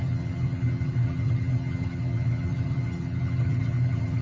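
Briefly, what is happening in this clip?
Steady machine hum of a running motor: a constant low tone with a thin, high whine above it, unchanging in pitch and level.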